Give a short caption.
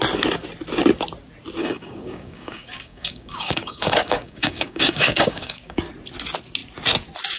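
Close-miked crunching and chewing of freezer and humidifier frost, in irregular runs of crisp crunches with short pauses between mouthfuls.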